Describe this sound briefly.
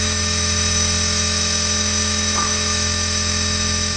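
Blade 450 electric RC helicopter's brushless motor and main rotor, heard from the camera on the airframe: a steady, many-toned motor whine over a deep rotor hum.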